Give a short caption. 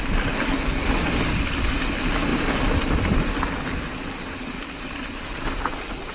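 Specialized Status 140 mountain bike riding a loose, rocky trail: tyres rolling over dirt and rocks, with wind rushing on the camera microphone and a few sharp clicks and knocks from the bike.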